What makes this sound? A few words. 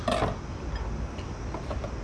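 kitchen utensils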